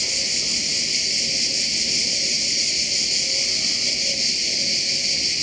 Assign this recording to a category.
Soundscapes > Nature